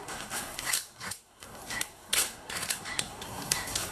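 Single-serve whey protein sachet torn open by hand: a string of short crinkling rips and crackles from the packet, with a sharp snap about a second in.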